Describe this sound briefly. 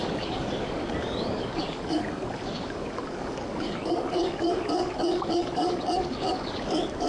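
Mantled howler monkeys calling.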